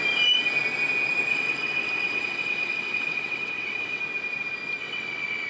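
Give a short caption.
Train's steel wheels squealing on the rails.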